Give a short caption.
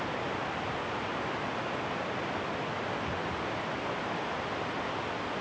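Steady rush of a fast mountain stream's water.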